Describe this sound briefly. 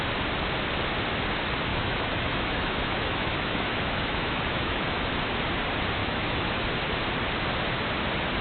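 Steady, unchanging static hiss with no other sound in it: the empty audio channel of an analog video downlink receiver.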